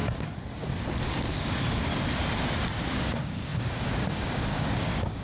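Aerial firework shells bursting with sharp cracks: two close together about half a second in, then a few more spread through the rest. Behind them a steady rush of wind on the microphone and surf.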